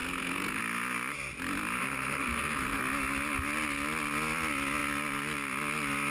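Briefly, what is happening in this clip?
Dirt bike engine revving up and down.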